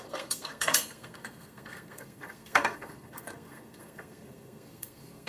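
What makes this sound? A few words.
mower blade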